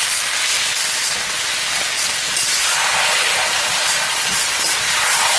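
Marinated chicken sizzling steadily in hot mustard oil in a wok, just added to the pan, while a metal ladle stirs it; a couple of sharp clicks of the ladle against the pan come about two and four and a half seconds in.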